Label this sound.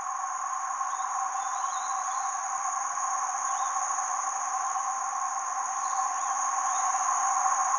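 insects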